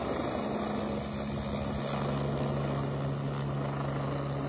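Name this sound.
helicopter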